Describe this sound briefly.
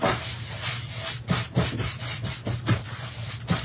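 Small paintbrush stroking and dabbing paint over a ridged painted surface.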